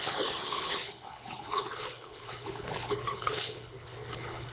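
Bathroom sink faucet running water into the basin, shut off about half a second in. Then a wet Norwex Envirocloth microfiber cloth rubs over the porcelain basin in short, quieter strokes.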